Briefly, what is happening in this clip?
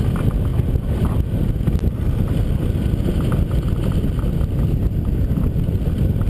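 Airflow over a camera microphone mounted on a hang glider in flight, heard as a loud, steady, low wind noise.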